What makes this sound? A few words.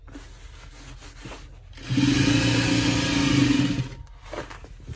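sewing machine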